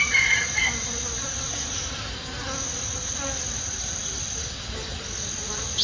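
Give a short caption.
Forest insects trilling.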